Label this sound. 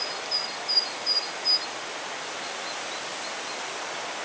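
bird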